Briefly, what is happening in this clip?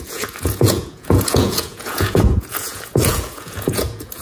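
Foamy slime loaded with glitter, sprinkles and beads being kneaded and squeezed by hand in a glass dish: an irregular, continuous run of crackling, squishing and popping sounds.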